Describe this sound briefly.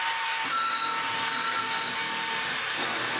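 Corded power drill driving screws through a rolling shutter's hood into the wall.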